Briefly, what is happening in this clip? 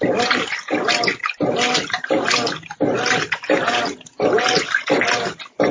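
Brastemp 15 kg top-load washing machine agitating a wet queen-size bedspread on its Turbo wash setting: water and fabric sloshing in quick, regular back-and-forth surges as the wash plate reverses.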